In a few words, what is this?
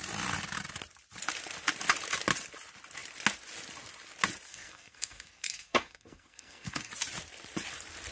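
packaging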